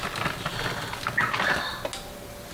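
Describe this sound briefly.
Plastic bag crinkling and rustling as it is handled and small cubes are shaken out of it into a hand.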